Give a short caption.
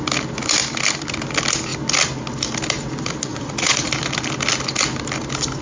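GAN356 i Carry 2 smart 3x3 speedcube being turned fast by hand: flurries of sharp plastic clicks and clacks from the layer turns, broken by short pauses.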